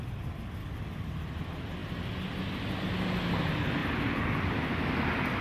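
Steady motor-vehicle rumble with a faint engine hum, growing louder about halfway through with a rising hiss, as of a vehicle drawing closer.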